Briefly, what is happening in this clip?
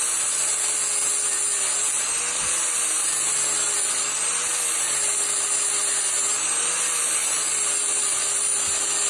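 Angle grinder with a flap disc grinding through the folded edge of a steel car door skin to separate it from the frame.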